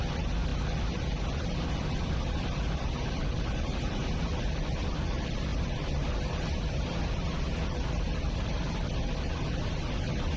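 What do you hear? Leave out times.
MTR Airport Express electric train moving off along the platform.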